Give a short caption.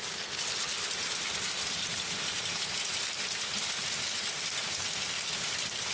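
Heavy thunderstorm rain pouring down in a steady, dense hiss.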